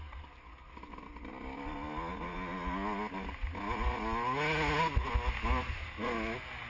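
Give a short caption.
Yamaha YZ125 two-stroke motocross bike's engine revving up and dropping back over and over as it is ridden around a dirt track, with wind rushing on the microphone.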